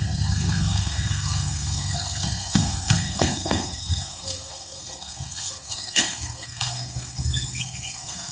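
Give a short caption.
Bamboo strips being worked by hand: scattered sharp clicks and taps.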